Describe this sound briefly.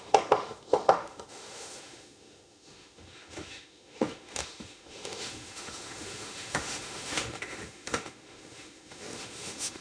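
Clicks, clinks and knocks of flat-pack furniture assembly: small metal cam-lock fittings handled and turned with a screwdriver, and particleboard panels knocked and set into place.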